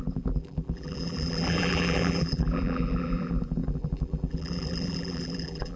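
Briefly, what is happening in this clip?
Gas rushing through an anesthesia breathing circuit as its rubber reservoir bag is squeezed by hand.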